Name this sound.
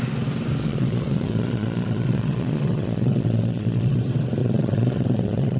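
engine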